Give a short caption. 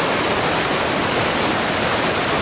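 Creek rapids rushing steadily over boulders, a dense, loud wash of white water.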